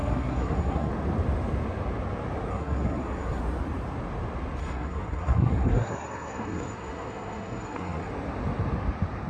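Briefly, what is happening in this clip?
Road traffic on a multi-lane road: a steady wash of cars and SUVs passing.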